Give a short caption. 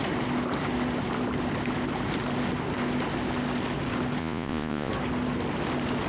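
A motorboat engine running steadily with an unbroken hum, over a wash of wind and water noise.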